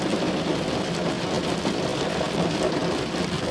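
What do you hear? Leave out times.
Car engine idling steadily: an even, faint hum with hiss.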